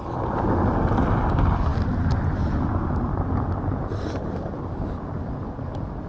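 Wind rumbling on the microphone, swelling about half a second in and slowly easing off, with faint rustles of a rope being hauled in hand over hand.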